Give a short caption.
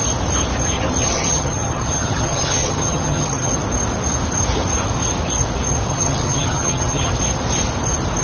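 A cricket trilling: a high-pitched chirp repeated in rapid, even pulses that never stops, over a soft background hiss.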